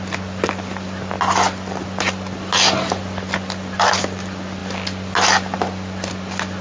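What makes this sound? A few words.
food handling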